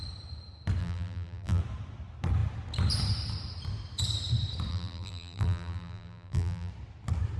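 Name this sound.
basketball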